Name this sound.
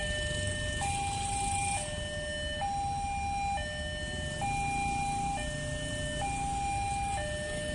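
level crossing alarm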